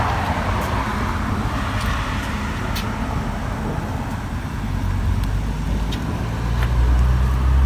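Low engine rumble of a road vehicle going by, swelling to its loudest near the end, with a few faint clicks.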